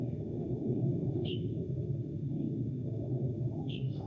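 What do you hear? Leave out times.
A forest stream flowing steadily.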